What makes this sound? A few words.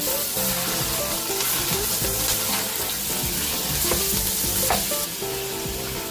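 frying meat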